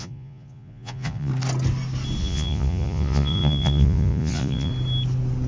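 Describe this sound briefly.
A car.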